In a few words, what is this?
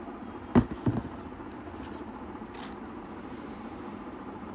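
pressure cooker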